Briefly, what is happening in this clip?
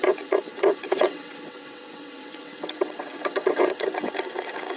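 Hardwood strips and clamps being handled during a cutting-board glue-up: irregular wooden clicks and knocks.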